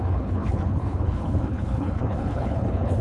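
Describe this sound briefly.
Pickup truck engine running, heard from inside the cab as a steady low rumble.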